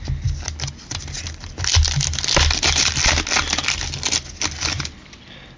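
Foil trading-card pack wrapper torn open and crinkled by hand, a dense crackling that builds about two seconds in, peaks in the middle and dies away near the end.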